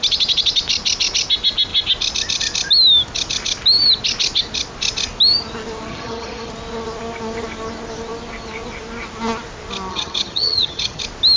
Lithuania, at Gimziskiai mound, wind drama
bush at the lake, some singing birds and then gust of wind arises...
30 May, 15:15